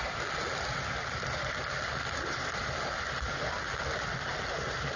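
Meat skewers sizzling on a small wire grill over a fire: a steady hiss with fine crackles and pops.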